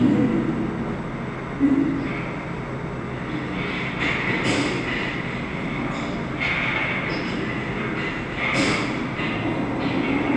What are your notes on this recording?
Inside the Juli Stoschek Collection building at the basement floor in a corridor with video works during the exhibition - number six: flaming creatures. The sound of six different performance videos presented parallel on screens in a narrow, dark corridor. This recording is part of the exhibition project - sonic states, soundmap nrw - sonic states, social ambiences, art places and topographic field recordings